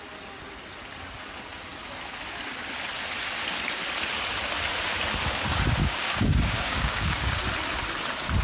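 Small waterfall trickling and splashing down a rock face, growing louder over the first few seconds, with a few low thuds from about six seconds in, the loudest among them.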